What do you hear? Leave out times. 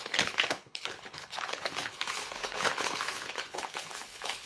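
Packing wrap being crinkled and rustled by hand as a wrapped item is unpacked.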